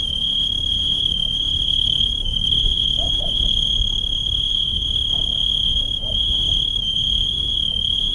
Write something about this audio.
Soundscapes > Nature
AMBIENCE EXT NIGHT-COUNTRYSIDE PORTUGAL
Night ambience recorded in Malhadas, Miranda do Douro, Portugal. Usual insects sounds, dogs barking, a car drive by, an ocasional far low frequency thump used to scare hogs from the crops. The gear used: zoom f8 recorder sennheiser mkh 8050+8030 MS cinela zephyx wind protection.